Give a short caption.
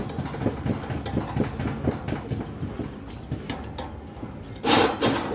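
Hand tools clinking, knocking and scraping on the hub and shaft of a furnace blower wheel as it is worked loose from the motor shaft.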